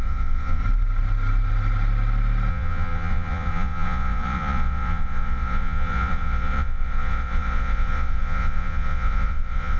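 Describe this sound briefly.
Honda VFR800 V-Tec's V4 engine running under way, heard from on board the moving motorcycle with a heavy low wind rumble. The engine note shifts in pitch a few times as the revs change.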